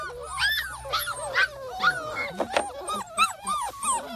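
A litter of doodle puppies whining and yipping: many short, high-pitched calls that rise and fall, several puppies at once and overlapping.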